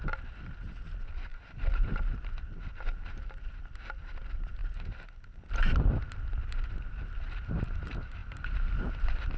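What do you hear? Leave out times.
Mountain bike ridden fast down a gravel forest trail: wind on the microphone, tyres rolling over loose gravel and the bike rattling over bumps.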